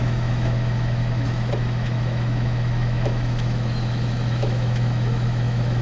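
Failing hard disk drive ticking irregularly (tick, tick, ting, tick) over the steady hum of the running PC's fans. The drive's read/write head is knocking about instead of reading normally, the sign of a failing hard disk that needs replacing.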